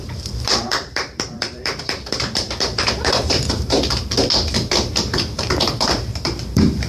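A small group clapping, starting under a second in and going on for about six seconds, the claps uneven and overlapping. A single deeper thump near the end.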